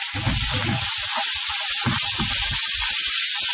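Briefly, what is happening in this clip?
Chopped onions and brown mustard seeds sizzling in hot oil in a nonstick frying pan, with the repeated scrape of a plastic spatula stirring them.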